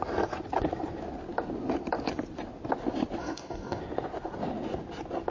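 Handling noise from a battery and its cables being fitted into the scooter's plastic floorboard battery bay: light scraping and rustling with several sharp clicks, the loudest about two seconds in.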